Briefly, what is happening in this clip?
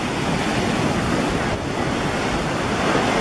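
Small surf breaking and washing, with wind buffeting the microphone.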